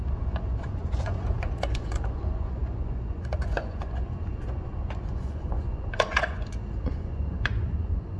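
Plastic case of a Sony Dream Machine clock radio being handled and turned over: scattered light clicks and taps of the casing and its buttons under the fingers, the loudest pair about six seconds in, over a low steady hum.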